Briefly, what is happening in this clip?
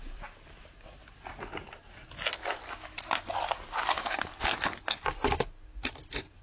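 Hands handling a small plastic tackle box and gear.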